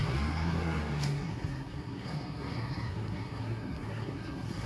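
Diesel engine of a loaded flatbed truck running as it manoeuvres slowly, pulling harder for about the first second and a half, then settling to a steady hum.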